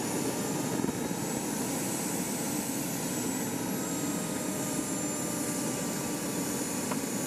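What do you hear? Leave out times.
Jet Cat PHT 3 model helicopter turbine spooling up on the ground, its whine gradually rising in pitch as the rotor comes up to speed.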